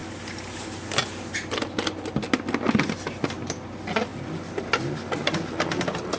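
Kitchen knife cutting cabbage on a cutting board: a run of quick, irregular chopping taps.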